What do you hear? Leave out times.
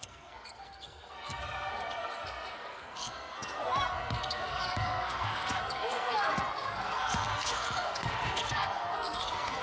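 Live sound of a basketball game in an indoor arena: the ball bouncing on the court under a steady crowd din with voices.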